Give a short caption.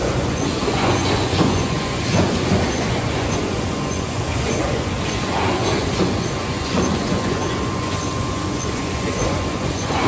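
Automatic rigid box making machine running.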